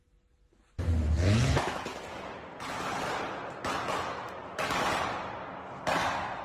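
Turbocharged Audi A4 revs once, then its exhaust backfires in four loud bangs about a second apart, spitting flame. Each bang echoes off the concrete of a parking garage.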